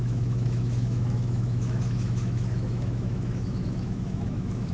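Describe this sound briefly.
Outdoor webcam ambience: a steady low hum under an even rushing noise, with no distinct events.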